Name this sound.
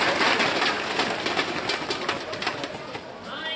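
crowd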